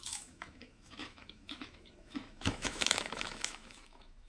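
A person chewing a mouthful of popcorn drizzled with peanut butter and chocolate: irregular crunches, loudest and thickest about two and a half to three and a half seconds in, then dying away.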